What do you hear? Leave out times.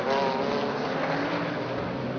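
GT4 race car engines running hard on track, several engines heard together, their pitch rising and falling as they accelerate and change gear.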